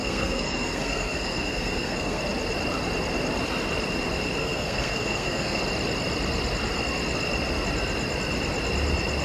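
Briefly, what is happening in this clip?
Night chorus of crickets: a steady high trill.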